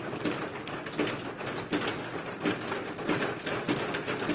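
Assembly members thumping their desks in approval: a dense, uneven patter of many knocks.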